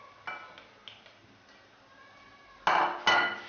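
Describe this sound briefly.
Glass bowl clinking and knocking as it is handled.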